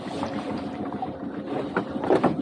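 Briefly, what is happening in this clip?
Small fishing boat's engine humming steadily while a pot rope is hauled in by hand over the side, with a few sharp knocks of gear against the hull.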